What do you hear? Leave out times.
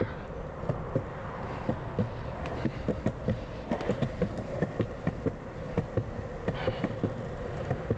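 Longboard's wheels rolling over pavement: a steady rumble broken by rapid, irregular clicks and ticks.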